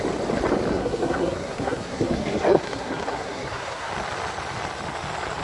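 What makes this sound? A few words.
wind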